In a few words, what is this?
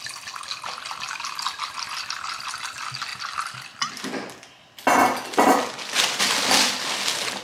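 pouring liquid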